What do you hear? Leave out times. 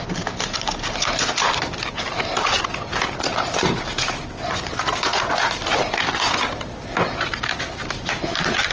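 Paper and foil packaging crinkling and rustling in the hands, with sachets torn open.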